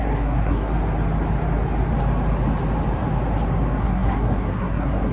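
Steady cabin noise of an Airbus A330-200 airliner in cruise: a constant low rumble with a hiss of airflow above it.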